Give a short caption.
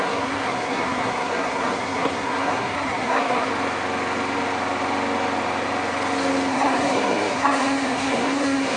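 Gas walk-behind lawn mower engine running steadily across the yard.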